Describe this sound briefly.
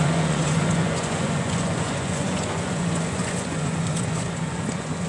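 John Deere 6250R tractor's six-cylinder diesel running steadily under load while pulling a six-furrow reversible plough.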